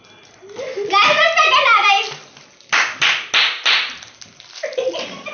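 Girls talking excitedly, then about halfway through four quick hand claps in a row, followed by more chatter.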